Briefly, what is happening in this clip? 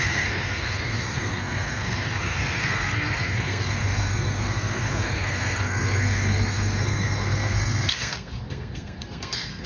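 Aerosol spray-paint can with a clip-on trigger handle spraying primer in long continuous hissing passes.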